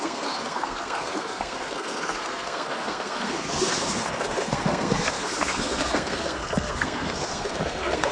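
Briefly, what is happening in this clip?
Steady rush and gurgle of flowing river water, with a few faint clicks.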